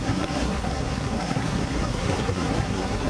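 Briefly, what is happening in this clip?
DJI Phantom 2 quadcopter's electric motors and propellers running steadily, heard close up from the camera it carries, with wind noise on the microphone.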